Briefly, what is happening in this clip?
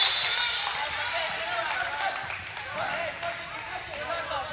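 Volleyball rally on a hardwood gym court.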